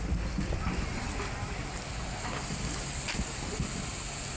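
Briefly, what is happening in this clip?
Outdoor ambience: low wind rumble on the microphone with faint background voices, and a few sharp clicks from the phone being handled.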